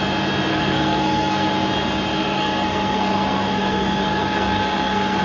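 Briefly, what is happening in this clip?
Steady hum of space station cabin ventilation and equipment, with several constant tones.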